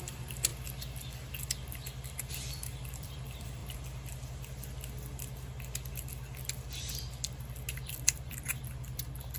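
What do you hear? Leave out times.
A cat eating wet pâté off a plate: irregular soft chewing with small wet clicks, over a steady low hum.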